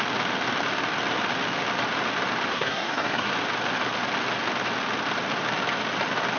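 Distilled water at a rolling boil in an aluminium foil pan on a stove, a steady bubbling noise that holds even throughout; this is the boiling step of slow rust bluing, which turns the red rust on the steel parts black.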